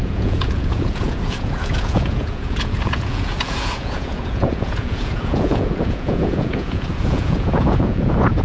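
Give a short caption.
Wind buffeting the microphone with a steady low rumble, broken by a few short knocks and rustles as a rolled sail is handled and lowered into an inflatable dinghy.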